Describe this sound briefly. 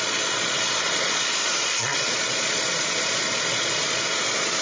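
Vacuum cleaner running steadily.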